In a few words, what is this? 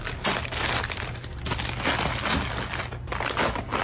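plastic packaging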